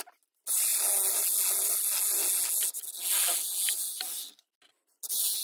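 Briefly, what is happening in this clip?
Cordless reciprocating saw cutting through the copper windings of an electric motor stator clamped in a vise, severing the winding ends so the copper can be pulled out.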